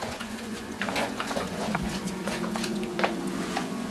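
Irregular footsteps and small knocks on a wooden chalet floor, over a low steady hum.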